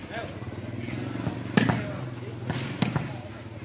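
Two sharp thuds of a volleyball being struck, just over a second apart, the first the louder, over a steady low engine hum.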